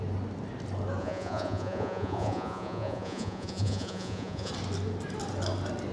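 Metal cocktail shaker and ice clinking against a Collins glass as the shaken drink is poured into it, with several sharp clinks in the second half. A steady low hum runs underneath.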